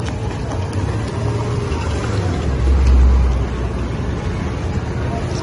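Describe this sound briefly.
Cars rolling slowly at low speed.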